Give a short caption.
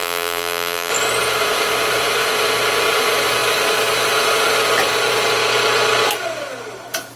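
End mill cutting an aluminum block, the machine running steadily with a high whine over the cutting noise.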